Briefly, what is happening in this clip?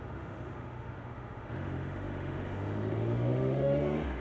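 Triumph Daytona 955i's three-cylinder engine under way.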